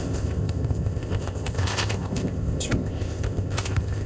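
Crinkling and rustling of a foil Cheetos snack bag as hands dig in and pull out chips: irregular short crackles over a steady low hum.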